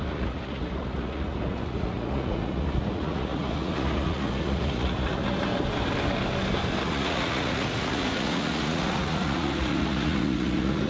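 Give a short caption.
Four Winns H200 bowrider's Mercruiser 4.3-litre MPI V6 sterndrive running at speed on the water. Its note rises and falls in steps as the boat turns, with wind noise on the microphone over it.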